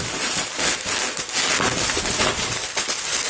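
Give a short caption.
Bubble wrap crinkling and rustling as it is pulled off a small can by hand, with a few sharper crackles.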